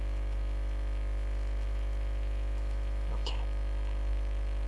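Steady low electrical mains hum on the microphone, with one brief faint sound about three and a half seconds in.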